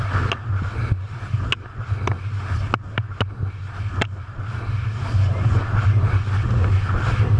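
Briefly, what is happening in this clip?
Aircraft engine drone, a steady low rumble with a rushing noise above it, broken by scattered clicks and knocks.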